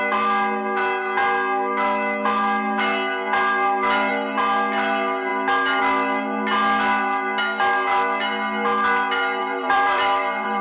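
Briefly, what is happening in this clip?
Three church bells swinging and ringing together, their clappers striking in a dense, overlapping peal over a steady wash of ringing tones.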